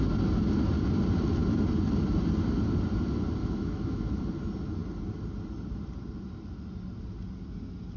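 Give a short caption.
Cabin sound of a Boeing 737-700 on its landing rollout: a loud rumble of CFM56 engines and wheels on the runway.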